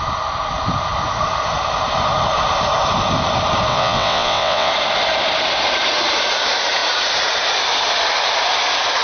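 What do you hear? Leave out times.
Electric-hauled passenger train passing on an electrified main line.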